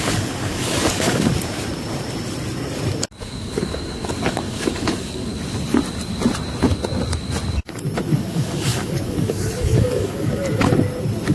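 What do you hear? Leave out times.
Nylon tent fabric rustling and crinkling as a dome tent is handled and pitched, with scattered footsteps and small knocks on dry grass.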